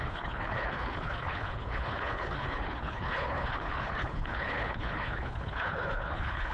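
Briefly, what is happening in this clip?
Mountain bike ridden along a dirt trail, heard from a camera on the handlebars: a steady rumble of wind on the microphone and tyres rolling on dirt, with scattered clicks and rattles from the bike.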